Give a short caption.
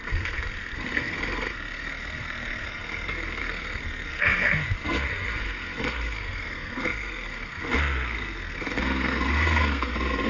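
Dirt bike engine revving up and easing off again and again as it is ridden, with wind rushing over the helmet microphone. A few sharp knocks cut through.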